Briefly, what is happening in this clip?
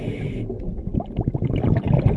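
Scuba diver breathing through a regulator underwater: a short hiss on each inhale.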